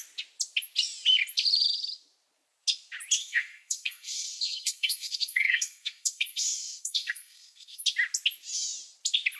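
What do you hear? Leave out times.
Many birds chirping and twittering, with dense overlapping high chirps and short whistled notes, broken by a few brief pauses.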